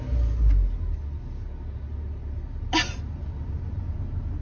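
Car engine running at idle, heard from inside the cabin as a low steady rumble that swells briefly in the first second, just after being restarted. One short, sharp sound about three seconds in.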